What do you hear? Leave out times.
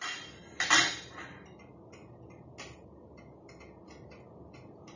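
A metal utensil clinking against a stainless steel cooking pot.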